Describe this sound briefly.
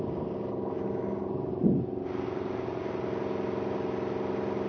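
Airbrush compressor running with a steady hum, broken a few times by short louder bursts of noise.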